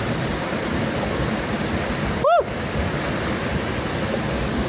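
Steady rushing noise of a flooded river in spate. About halfway through, one short high call rises and falls.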